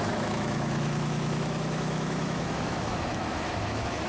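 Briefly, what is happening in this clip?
Heavy diesel engine of an 8x8 Tatra trial truck working under load as it crawls over muddy mounds. It runs steadily.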